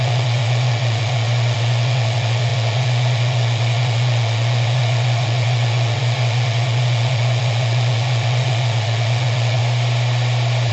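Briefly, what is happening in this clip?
Four-platter Maxtor MaXLine Pro 500 hard drive spinning steadily at its full 7200 rpm.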